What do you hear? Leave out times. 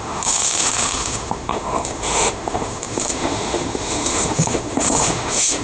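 Biting into a steak bridie's flaky, crunchy pastry.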